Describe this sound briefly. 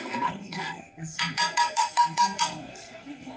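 Metal utensil stirring and scraping melted garlic butter in a small saucepan, in rough strokes.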